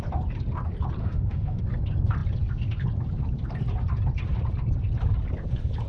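Small waves lapping and slapping against the hull of a small aluminium boat in irregular little splashes, over a steady low rumble of wind on the microphone.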